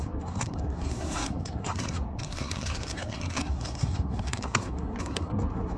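Crackling and rustling of plastic-sleeved cross-stitch pattern leaflets and paper being handled, with many irregular sharp clicks, one sharper snap about three-quarters of the way through, over a steady low hum.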